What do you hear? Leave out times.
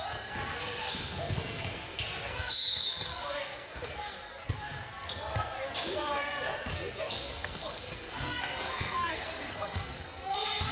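A basketball bouncing on a hardwood gym floor amid the overlapping voices of players and onlookers, echoing in a large gymnasium.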